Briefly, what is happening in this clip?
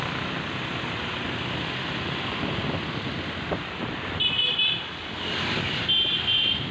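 Busy road traffic heard from a moving motorbike: a steady rush of engine and road noise.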